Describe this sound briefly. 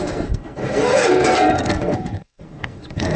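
Close rubbing and scraping handling noise on a microphone, in two bouts.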